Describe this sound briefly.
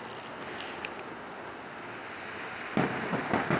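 Distant fireworks bursting: irregular sharp bangs and pops with echoes, coming in clusters.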